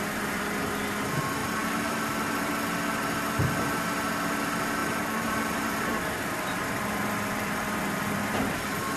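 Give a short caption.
Rear-loader garbage compactor truck's diesel engine running steadily, with a few knocks as bins and bags are emptied into the hopper.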